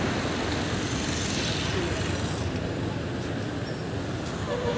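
Steady road traffic noise from a busy city street.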